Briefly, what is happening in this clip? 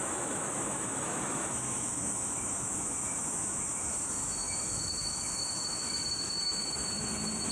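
Steady outdoor background noise: a dense rushing sound under a constant shrill high band.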